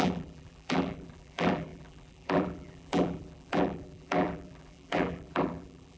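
A hammer nailing vertical wooden board siding: nine sharp strikes, about one and a half a second, each ringing briefly.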